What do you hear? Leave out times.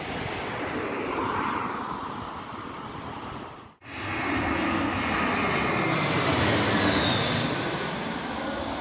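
Boeing 787-8 airliner on final approach and landing, its jet engine roar swelling and easing off.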